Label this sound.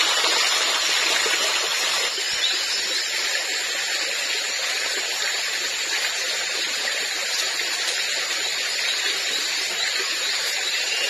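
stream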